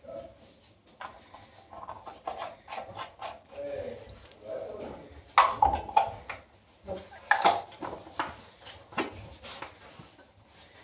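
Black plastic parts of a small hand-operated espresso maker being handled and screwed together: a run of clicks, taps and scraping of threads, with louder knocks about five and a half and seven and a half seconds in.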